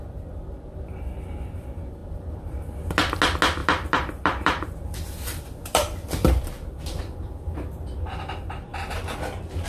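Plastic garlic powder shaker shaken over a steel mixing bowl: a quick run of sharp clicks, then a single knock and some faint rustling.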